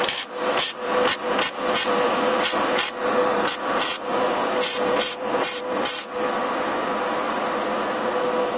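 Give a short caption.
Angle grinder grinding steel with a steady whine.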